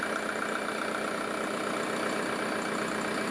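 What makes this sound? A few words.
metal lathe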